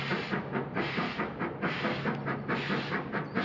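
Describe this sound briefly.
Stanier 'Black Five' two-cylinder 4-6-0 steam locomotive 44932 approaching under steam.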